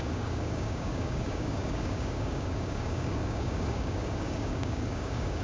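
Steady drone of a 1948 Ercoupe 415-E's Continental O-200 engine in level cruise, heard from inside the cockpit, with the sound sitting low and even.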